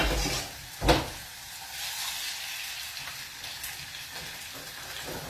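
Food frying in a pan on the stove, a faint steady sizzle, with a single knock about half a second in.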